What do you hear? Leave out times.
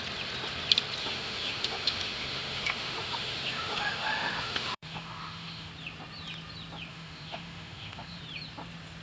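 Chickens clucking off and on over a steady sizzle from a wok of stir-fried beef and vegetables.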